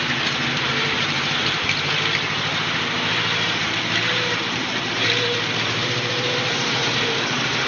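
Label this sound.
truck engine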